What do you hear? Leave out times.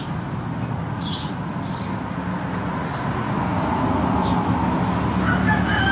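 Birds calling.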